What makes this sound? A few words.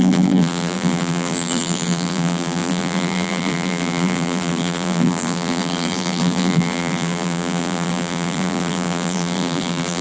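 birds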